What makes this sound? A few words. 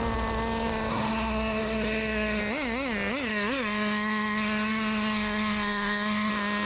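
RC nitro engine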